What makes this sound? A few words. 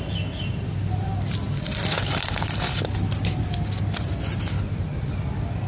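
candy wrapper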